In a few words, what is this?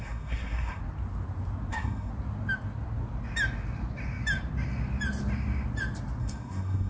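bird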